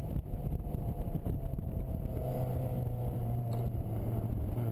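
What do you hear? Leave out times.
Mazda MX-5's four-cylinder engine heard from inside the open cockpit at speed, revving up with a climbing pitch that drops back at each gearchange or lift, several times over. Heavy wind rush over the open top sits under the engine note.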